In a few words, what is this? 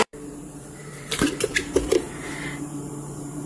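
blender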